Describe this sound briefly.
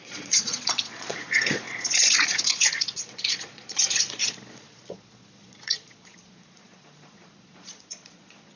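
Foil wrapper of a small cheese wedge crinkling as it is peeled open by hand.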